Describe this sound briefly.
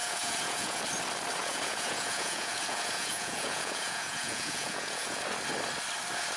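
MTZ 1221 tractor's six-cylinder diesel working steadily under load while pulling a corn planter, growing gradually fainter as it moves away.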